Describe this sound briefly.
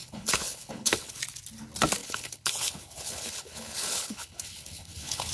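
Crunching and crackling as a bamboo shoot is pried loose at its base with a machete, with dry bamboo sheaths and leaves rustling and irregular sharp clicks throughout.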